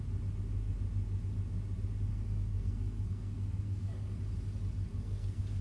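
Steady low hum with nothing else distinct over it: the room tone of a small office recording.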